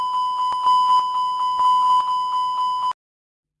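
Airbus A320 master warning aural alert, the continuous repetitive chime: a loud, steady high tone with rapid repeating pulses that lasts about three seconds and cuts off abruptly. It signals a red-warning-level failure and goes with the flashing red MASTER WARN light.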